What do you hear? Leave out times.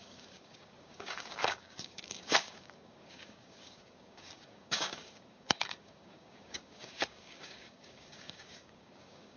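Sheets of paper torn by hand into small scraps, with quick, irregular rips and some crinkling of the pieces.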